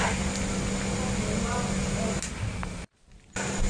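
Steady low electrical hum over faint room noise, broken by a short gap of silence about three seconds in, then a single loud low thump near the end.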